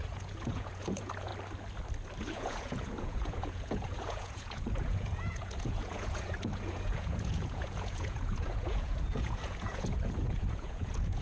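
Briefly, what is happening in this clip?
Kayak paddling on a river: paddle blades dipping and splashing in the water, with scattered knocks, over a steady low rumble of wind on the microphone.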